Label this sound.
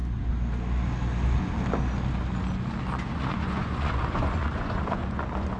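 car door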